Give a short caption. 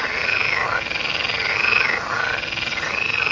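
A chorus of many frogs croaking, their calls overlapping without a break and swelling and dipping in loudness.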